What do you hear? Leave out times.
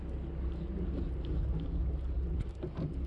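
Boat engine running steadily offshore, a low rumble mixed with wind and water noise, with a few light clicks.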